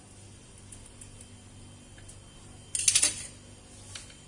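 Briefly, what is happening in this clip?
Soft Oreo dora cakes being cut against a plastic tray.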